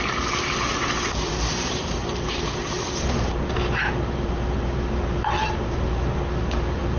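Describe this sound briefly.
Wooden spatula stirring fried rice in a metal pot, scraping with sharp knocks against the pot's sides.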